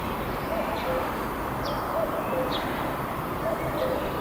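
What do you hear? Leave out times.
Small birds chirping in short, high, scattered notes, with a low repeated cooing like a pigeon's underneath.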